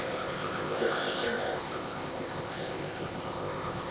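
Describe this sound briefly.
Honey bees buzzing at the hive entrance, a steady wavering hum.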